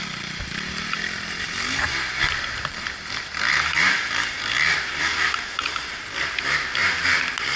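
Two-stroke dirt bike engine revving up and falling back again and again as it is ridden over a rough, muddy trail, with several sharp clicks and knocks.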